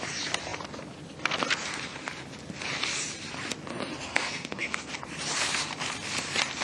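Sheets of paper rustling and crackling as pages are shuffled and turned over, close to a clip-on microphone, with many sharp crinkles.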